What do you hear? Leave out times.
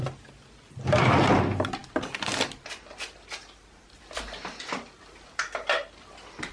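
A string of short handling noises in a small room: rustles, clunks and knocks of objects being picked up and set down.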